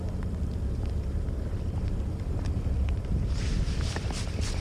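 Steady low rumble of wind on the microphone aboard a fishing boat. About two-thirds of the way in, a rapid even ticking of about five clicks a second starts as a baitcasting reel is cranked.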